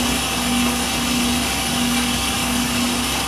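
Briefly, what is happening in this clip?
Steady machine hum and hiss inside a stopped Hiroshima Electric Railway tram, with a low tone pulsing evenly on and off.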